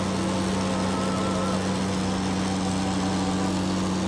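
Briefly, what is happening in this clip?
A car driving, its engine and road noise heard from inside the cabin, with a steady hum throughout.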